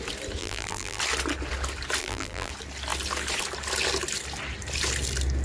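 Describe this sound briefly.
Cloth napkins being hand-washed in a plastic tub of soapy water: sloshing, squeezing and wringing, with water trickling and dribbling back into the tub.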